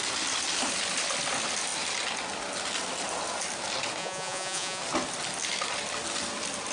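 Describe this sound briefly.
Shark Navigator upright vacuum running as it sucks crunchy debris out of a shag rug, a dense crackle and rattle of particles over the steady motor tone.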